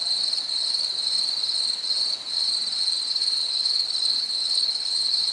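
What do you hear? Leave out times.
Crickets chirping in a steady chorus at night, a fast even trill of high chirps.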